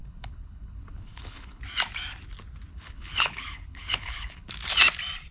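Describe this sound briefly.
Battery-powered electric pruning shears cutting grapevine canes: repeated short motorised snips, each with a brief high whine, sometimes several in quick succession.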